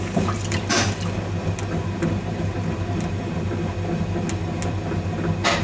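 Electric potter's wheel running with a steady low hum while wet hands work the clay on it. Two sudden sharp sounds stand out, the louder about half a second in and the other near the end.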